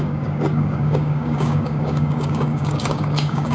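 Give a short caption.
Close-up eating sounds of food eaten by hand: chewing and crunching with many small wet mouth clicks, as leaves of Chinese cabbage with rice and fried fish are bitten and chewed.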